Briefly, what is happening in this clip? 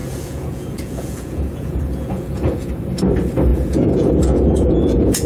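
Tobu 200 series train heard from inside the car while running: a steady low rumble of wheels and running gear, with a few sharp clicks and knocks.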